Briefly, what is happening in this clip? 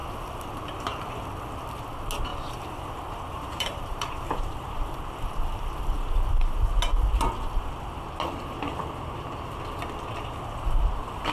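Large pot boiling hard on a propane burner.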